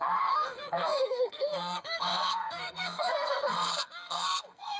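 Domestic geese honking over and over, short arched calls that overlap one another.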